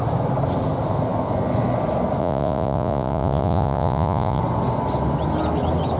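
Diesel locomotive engine running with a steady low rumble as a passenger train approaches at low speed, with faint bird chirps in the middle.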